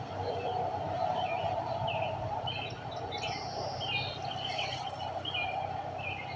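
Songbirds chirping and calling at a distance: short high notes scattered throughout, thicker from about three seconds in, over a steady background hum.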